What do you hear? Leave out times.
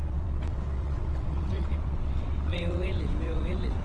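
Steady low rumble of a running motor.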